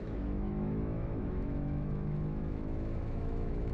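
BMW M5 CS (F90) twin-turbo V8 running hard under load on a drag run. Its note dips and climbs again about one and a half seconds in, and drops near the end.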